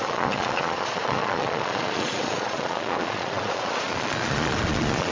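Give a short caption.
Heavy diesel earthmoving machinery running at a dirt fill site, over a steady noisy hiss.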